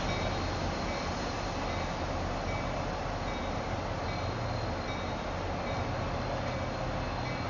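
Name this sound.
train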